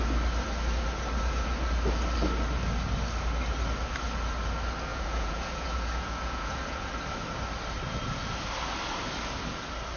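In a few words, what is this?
train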